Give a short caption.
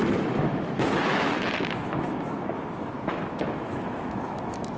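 Fireworks bursting in the sky.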